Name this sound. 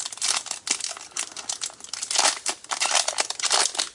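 plastic wrapper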